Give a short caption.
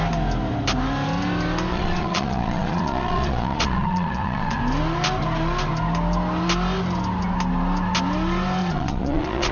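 Drift car engine revved hard over and over.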